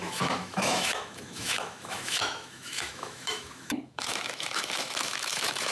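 Knife chopping watermelon chunks in a glass bowl, sharp strokes about twice a second. About three and a half seconds in it gives way to a denser crackle of a plastic snack packet being handled.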